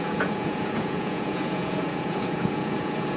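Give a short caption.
Long-reach demolition excavator running steadily under load, with a steady whine through it, while its jaw attachment breaks reinforced concrete: several sharp cracks and crashes of breaking and falling concrete.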